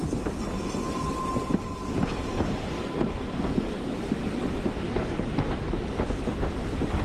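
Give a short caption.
Heritage railway carriage running along the line, heard from inside: a steady rumble of wheels on rail with repeated clickety-clack clicks over the rail joints.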